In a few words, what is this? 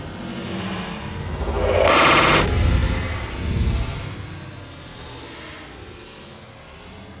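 golf club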